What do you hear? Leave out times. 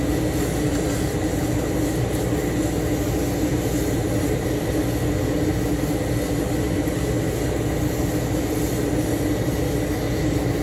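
Thunder Laser Nova 24 CO2 laser cutter running a vector cut at 400 mm/s: a steady machine hum and whir, with a faint, steady high whine over it.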